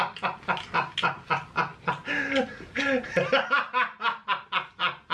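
A man laughing hard: a long, unbroken run of rhythmic ha-ha pulses, about five a second.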